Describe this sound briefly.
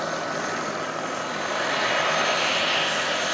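Turbine-powered RC scale model of a Eurocopter EC120 Colibri helicopter flying: a steady turbine whine over the rotor noise.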